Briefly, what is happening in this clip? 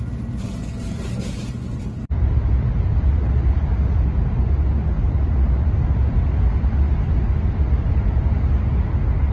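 Steady running noise of a Shinkansen bullet train at speed heard from inside the passenger cabin: an even rumble and hiss with no knocks or jolts.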